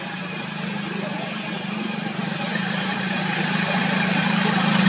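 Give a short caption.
Motor vehicles passing by.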